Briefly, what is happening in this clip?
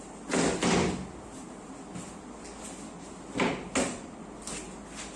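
Sharp knocks on the panels of an IKEA GERSBY bookcase as it is fitted together.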